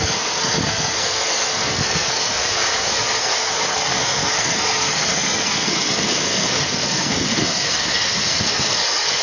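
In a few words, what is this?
circular saw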